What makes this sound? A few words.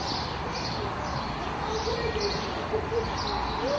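bird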